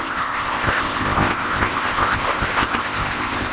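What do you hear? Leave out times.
Yamaha Lander 250's single-cylinder engine running at steady cruising speed, heard from on board the moving motorcycle under a continuous rush of wind and road noise.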